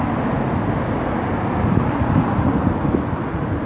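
Road traffic: cars driving past close by, a steady low rumble.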